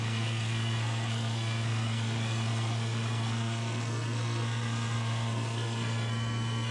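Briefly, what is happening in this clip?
Supercharged Detroit Diesel 4-71 two-stroke four-cylinder diesel running steadily under governor, driving a Frick circular sawmill blade.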